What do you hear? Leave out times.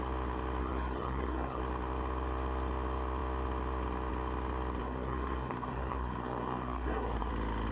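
Small two-stroke engine of a Poulan string trimmer idling steadily while its carburetor screws are adjusted. Late on, the idle speed drops slightly and settles at a new, steady pitch.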